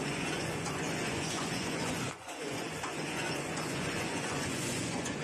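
Toilet paper and kitchen towel production line running: a dense, steady mechanical clatter over a constant low hum, with a short drop in level about two seconds in.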